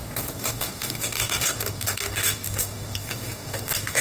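Scissors cutting small slits into a piece of styrofoam: a run of short, irregular snips, the sharpest about one and a half seconds in and again near the end.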